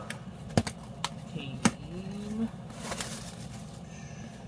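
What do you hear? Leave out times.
Clear plastic packing wrap rustling and crinkling as it is pulled out of a parcel.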